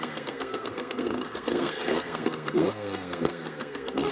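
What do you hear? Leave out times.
Derbi Senda R X-Race 50cc two-stroke engine running.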